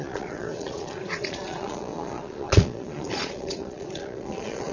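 Soft, wet handling of ground beef filling and cooked cabbage leaves as cabbage rolls are shaped by hand, with one sharp knock about two and a half seconds in. A faint steady hum runs underneath.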